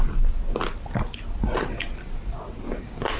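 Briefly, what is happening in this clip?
Close-miked chewing of passion fruit pulp with black sesame seeds.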